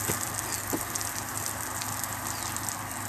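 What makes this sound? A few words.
water spray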